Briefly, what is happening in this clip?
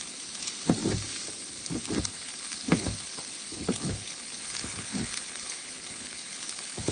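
Diced vegetables sizzling steadily in a cast-iron skillet on a camp stove.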